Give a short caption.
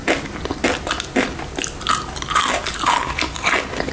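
Close-up crunching as flavored ice sticks (basil seed ice) are bitten and chewed.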